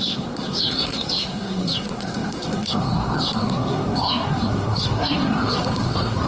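Small birds chirping in short, repeated calls, about two a second, with a few lower calls in the middle and a faint low steady hum underneath.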